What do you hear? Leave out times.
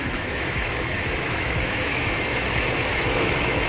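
All-Fill AccuWrap wrap labeler running: its conveyor, spacing wheel and wrap belt make a steady mechanical hum as products pass through.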